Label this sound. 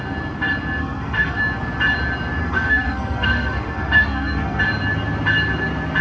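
train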